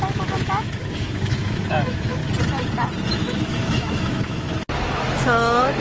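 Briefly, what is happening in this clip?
Small motorcycle engine of a sidecar tricycle running steadily under way, heard from the sidecar.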